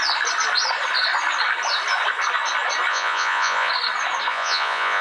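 Wild birds chirping and singing in quick, high, repeated notes over a steady background hiss.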